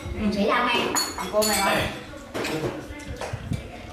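Eating utensils (chopsticks and spoons) clinking against bowls as people eat, with a few sharp clinks through the middle.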